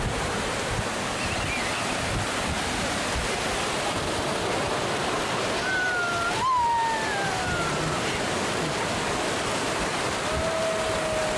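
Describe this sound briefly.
Ocean surf breaking and washing up the beach in a steady rush of water. A few brief, high, falling cries sound over it.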